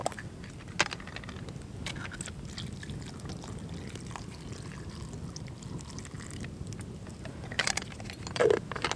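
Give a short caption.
Knife cutting carrot and red pepper on a split-wood board.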